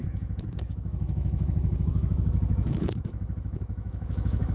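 Side-by-side utility vehicle's engine idling steadily, with a couple of light clicks early on and a short knock about three seconds in.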